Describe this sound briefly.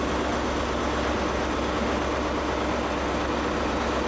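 CrossCountry Class 170 Turbostar diesel multiple unit's underfloor diesel engines running steadily as the train moves through the station, a continuous low hum.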